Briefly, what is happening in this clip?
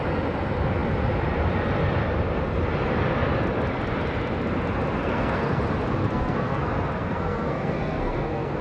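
Boeing 747-400 Dreamlifter's four turbofan engines on landing, a jet drone growing steadily louder as the aircraft nears, with a high whine that slides down in pitch.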